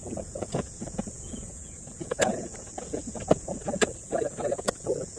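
Irregular metallic clicks and clinks of a spanner working the bolts of the AC condenser and its radiator bracket, with three sharper clinks in the second half. A steady high chirring of insects carries on behind.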